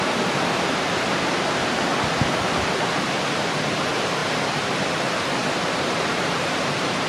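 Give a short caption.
Steady outdoor rushing hiss, a wide, even noise like running water or wind.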